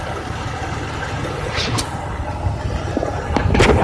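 Older Chrysler's engine running steadily with a low rumble under the open hood, a small click about two seconds in, then a sudden sharp noise near the end: something in the engine bay just made a weird noise.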